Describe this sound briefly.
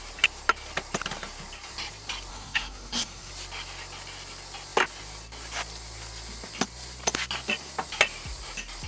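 Wooden rolling pin rolling out floured dumpling dough on a stone countertop: a low rumble as it rolls.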